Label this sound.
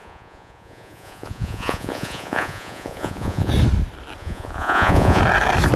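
ice skates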